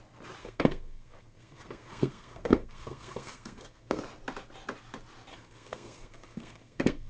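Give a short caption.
Cardboard product boxes being lifted out of a cardboard shipping case and set down in a stack: scattered irregular taps, knocks and scrapes of cardboard on cardboard.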